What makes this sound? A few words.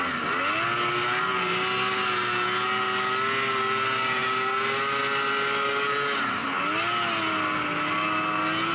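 snowmobile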